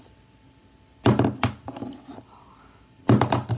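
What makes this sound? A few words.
highlighter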